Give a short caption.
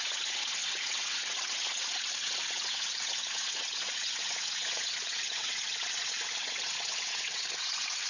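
Water trickling and pouring steadily from a fountain spout into a small pond.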